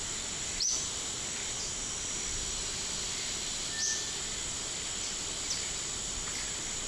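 Forest ambience: a steady, high insect drone, with a few short, sharp chirps from birds. The loudest chirp comes about half a second in and another about three and a half seconds in.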